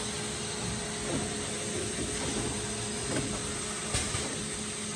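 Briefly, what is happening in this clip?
Injection molding machine and its in-mould-labelling robot running: a steady machine hum with two held tones, broken by a handful of sharp clicks and knocks.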